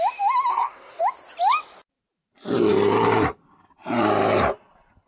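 Monkeys giving a string of short, high calls that rise in pitch, some wavering, for about two seconds. Then a bear lets out three loud, deep roars, each just under a second long with short gaps between.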